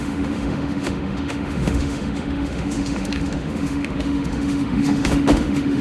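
Puppies shifting about on a vinyl mat and puppy pads: scattered light clicks and soft rustles, with one sharper click near the end, over a steady low hum.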